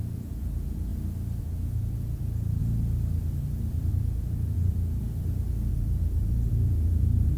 Warren Landing Rd, Garrison, NY, USA - Tree hollow
The drone sound of an airplane captured inside of a tree hollow.